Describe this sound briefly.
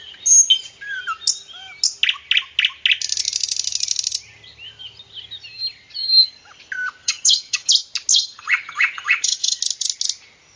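Birdsong: quick high chirps, fast trills and a buzzy rattle.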